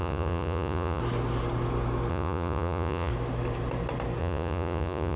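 Boiler circulator pump running with a steady hum and a bit of noise that is judged not bad. Three sharp ticks come about three and a half seconds in.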